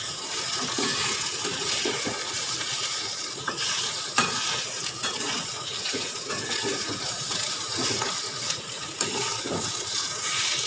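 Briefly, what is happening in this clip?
Chopped banana stem, chickpeas and fried lentil dumplings sizzling in hot oil in a wok while a spatula stirs and scrapes them against the pan.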